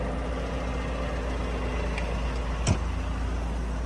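Mack Anthem semi-truck's diesel engine idling steadily, with a single sharp knock about two and a half seconds in.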